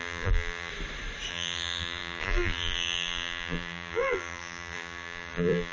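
Go-kart heard from onboard while cornering on an indoor track: a steady high hiss under several sharp knocks and rattles from the kart, and a brief squeal that rises and falls a little after four seconds in.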